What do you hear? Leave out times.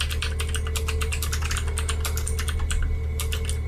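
Continuous typing on a Magic-Refiner mechanical keyboard with blue clicky switches: a rapid run of sharp key clicks with only a couple of short pauses, over a steady low hum.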